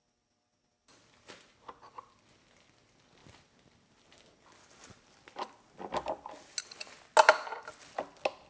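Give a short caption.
Metal hand tools and a workpiece being handled on a milling machine table strewn with CPVC plastic chips: irregular clinks and clatters.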